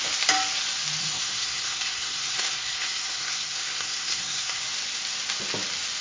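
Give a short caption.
Sliced onion and capsicum sizzling steadily in hot oil in a frying pan.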